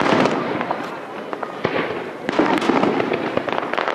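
Aerial fireworks bursting: a quick string of sharp bangs mixed with crackling, coming in waves.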